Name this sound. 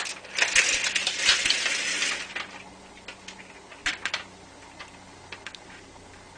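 handling noise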